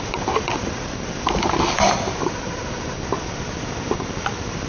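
A scatter of small, sharp clicks and taps, most of them in the first two seconds, then a few faint ticks.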